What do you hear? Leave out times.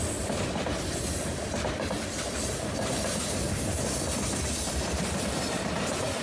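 Freight cars, mostly tank cars, rolling past close by: steel wheels on rail making a steady rumble with irregular clicking over rail joints, and bits of high-pitched wheel squeal now and then.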